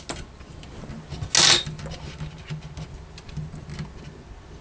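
Light clicks and taps of hands handling 3D-printed plastic brackets on an aluminium extrusion frame, with one louder short clatter about one and a half seconds in.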